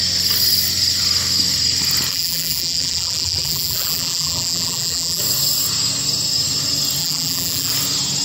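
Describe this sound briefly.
Crickets chirping in a steady, continuous high chorus, with a faint low hum underneath.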